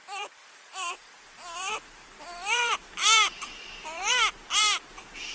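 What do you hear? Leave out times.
Baby crying.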